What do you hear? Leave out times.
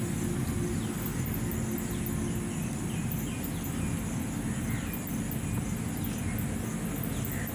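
Outdoor ambience of insects trilling steadily at a high pitch, over a steady low rumble on the microphone.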